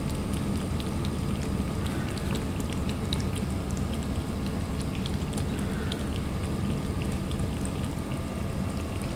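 Kittens eating minced chicken breast, faintly: a scatter of small irregular chewing and smacking clicks over a low steady hum.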